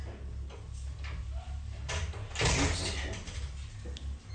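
A sliding door scraping and rattling as it is pulled by its handle, loudest about two to three seconds in, over a low steady drone.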